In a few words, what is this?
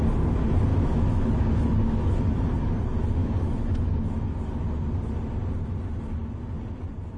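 car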